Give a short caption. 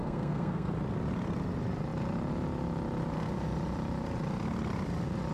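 Racing kart engine running hard at race speed, heard close up from on board; its pitch dips and rises again several times as it backs off for the turns and accelerates down the straights.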